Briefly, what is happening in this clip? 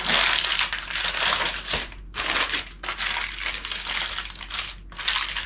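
Baking paper crinkling and rustling as it is folded and pressed down around the rim of a baking dish, in a run of crackly bursts with a couple of short pauses.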